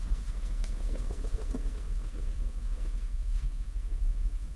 Recordings in the Garage, Malvern, Worcestershire, UK - Hedgehog
The recorder is inside the garage while the door is open expecting thunder during an overnight recording. A hedgehog enters, explores and leaves.
MixPre 6 II with 2 x Sennheiser MKH 8020s.